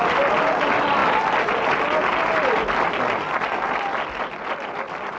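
Audience applauding, with a few voices calling out in the crowd; the applause slowly fades down.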